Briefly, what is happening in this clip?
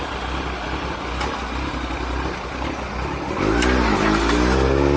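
Kawasaki Z900's inline-four engine running low and steady.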